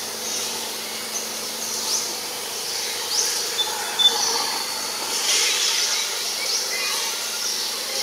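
Steady high drone of forest insects, with a few short high chirps over it.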